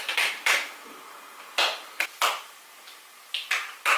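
Hands clapping lightly together, about nine short sharp claps in three uneven groups.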